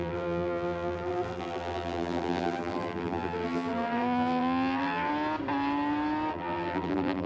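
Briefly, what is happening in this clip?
Motorcycle engines running on a race circuit during a parade lap.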